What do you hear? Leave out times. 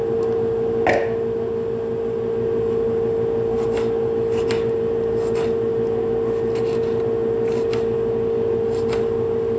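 Small kitchen knife slicing a tomato, its blade tapping and clicking irregularly on the cutting surface, over a steady appliance-like hum.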